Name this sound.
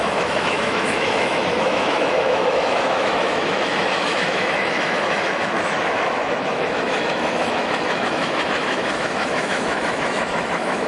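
freight train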